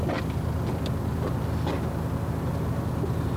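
Car engine idling steadily, a low even hum, with a few faint scuffs over it.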